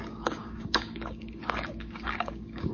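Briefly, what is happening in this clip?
A person chewing a mouthful of burger with intense open-mouthed lip smacking.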